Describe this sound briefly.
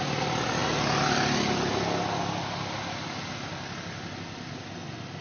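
A motor vehicle passing by.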